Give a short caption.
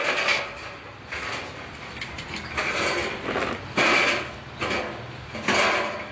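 Irregular metal knocks and clanks as a sheet-metal roof gutter is hammered and handled, a few of the strokes ringing briefly.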